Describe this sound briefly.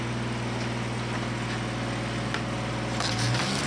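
A welding machine running with a steady drone.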